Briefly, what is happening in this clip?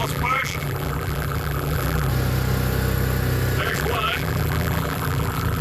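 Yamaha Rhino UTV's single-cylinder engine running loud and steady as the machine drives forward, heard from the driver's seat.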